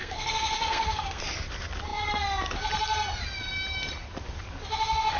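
A goat bleating, several drawn-out calls a second or two apart.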